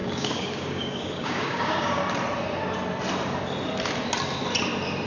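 Badminton rally: sharp cracks of rackets striking the shuttlecock about once a second, the loudest about two-thirds of the way through, with short squeaks of court shoes on the floor.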